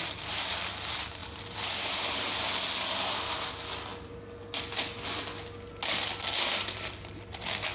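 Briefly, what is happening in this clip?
Loose polished pebbles of a stone-bath bed shifting and clattering.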